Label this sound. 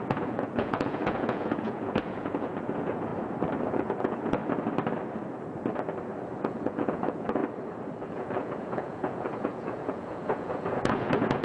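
fireworks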